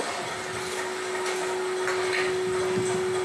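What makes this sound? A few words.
tones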